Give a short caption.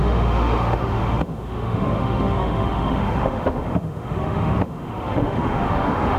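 Aerial fireworks shells bursting over a river, heard as a dense, continuous rumble with a few brief lulls.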